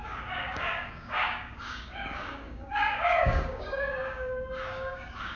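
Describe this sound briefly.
A dog howling.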